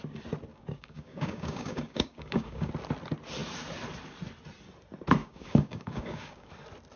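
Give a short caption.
A cardboard shipping box being opened with scissors: the blades cutting through packing tape, tape tearing and cardboard rustling and crinkling, with scattered clicks and knocks.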